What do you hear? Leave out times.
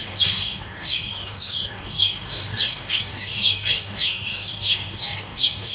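Common starlings singing: a fast, unbroken stream of clicks, chirps and rattling chatter, with a few looping whistled glides mixed in.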